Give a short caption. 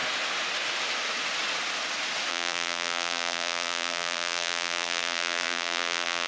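Steady, even rushing hiss of OO gauge model trains running on the layout's track. It has no clear rhythm or pitch, and the faint hall ambience may be mixed in.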